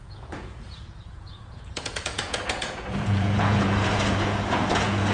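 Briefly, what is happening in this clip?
A quick run of clicks.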